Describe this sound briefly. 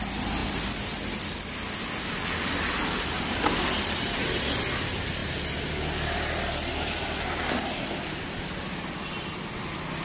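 Street traffic: vehicle engines running and passing in a steady roar.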